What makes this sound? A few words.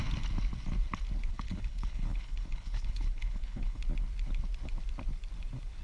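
fishing reel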